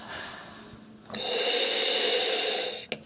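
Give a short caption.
Deep breaths drawn through a gas-and-air (Entonox) demand-valve mouthpiece, each inhale hissing through the valve, taken for pain relief.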